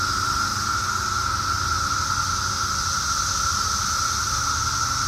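Brood X periodical cicadas calling in chorus: a steady, unbroken hum of many males' mating calls, with a low rumble underneath.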